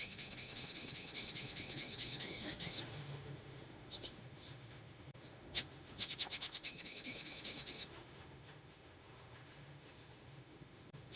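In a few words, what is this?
sunbird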